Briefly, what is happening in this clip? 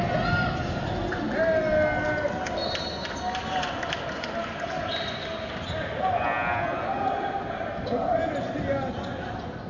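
A basketball game in a gym: the ball is dribbled on the court with repeated sharp bounces, under indistinct shouting from players and spectators, all echoing in the large hall.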